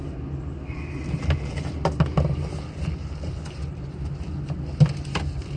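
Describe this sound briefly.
Handling noise of plastic zip ties being wrapped and pulled tight around a jet ski's thrust cable housing by a gloved hand: scattered clicks, rustling and a few short rasps as ties are drawn through. A steady low hum runs underneath.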